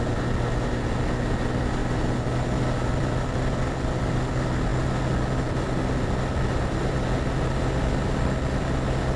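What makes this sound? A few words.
motorcycle engine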